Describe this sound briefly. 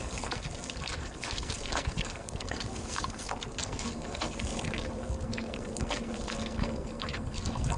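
Water lapping and splashing in quick irregular slaps against the hull of a small Snark sailboat under sail.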